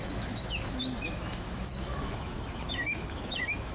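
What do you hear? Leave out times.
A songbird singing without a break.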